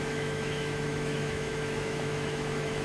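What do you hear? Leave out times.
Steady electrical hum of room tone.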